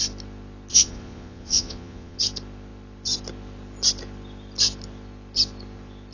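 Close-miked ASMR mouth sounds into a clip-on lavalier microphone: a steady series of about ten short, crisp, hissy clicks, roughly one every second.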